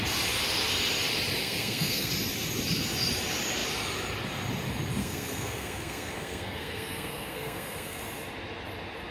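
Train of several coupled Class 153 diesel railcars running past and away, their underfloor diesel engines and wheels on the rails giving a steady rumble, with a high hiss that stops about eight and a half seconds in as the train recedes and grows quieter.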